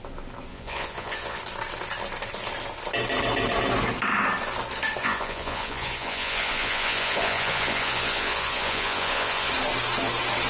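Onions and chilli–garlic paste frying in oil in a metal kadhai as tomato sauce is stirred in: a wooden spatula scrapes and knocks against the pan, loudest about two and a half to four and a half seconds in. From about five and a half seconds in, the oil settles into a steady sizzle.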